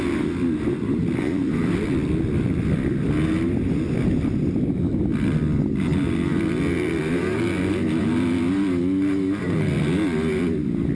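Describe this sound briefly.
Pit bike's single-cylinder four-stroke engine revving hard, its pitch rising and dropping again and again as the rider works the throttle and gears while racing, heard close up from a camera on the bike.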